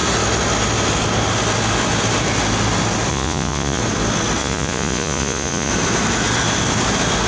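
Package air-conditioning unit's compressor running steadily with a constant low hum over an even rushing noise, now pumping normally after two supply leads were swapped back to correct its direction of rotation.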